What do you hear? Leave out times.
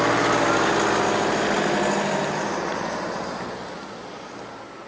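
A car pulling away and driving off, its engine note rising as it accelerates.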